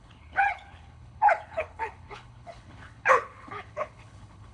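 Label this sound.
dog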